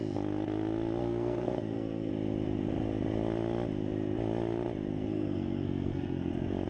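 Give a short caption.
Pit bike engine running under way, its pitch rising and falling over and over with the throttle.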